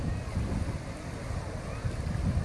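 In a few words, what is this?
surf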